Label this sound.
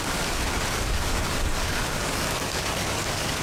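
thunderstorm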